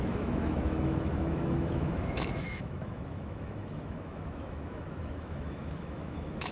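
Camera shutter clicking twice, each a quick double click, about two and a half seconds in and again near the end, over a steady low hum of street noise.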